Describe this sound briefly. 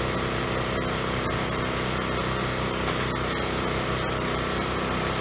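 Small firewood processor's engine running steadily, with sharp knocks and cracks of wood over it.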